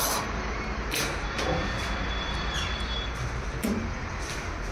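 Three short sharp knocks, one near the start, another about a second later and a third some two and a half seconds after that, over a steady low background rumble.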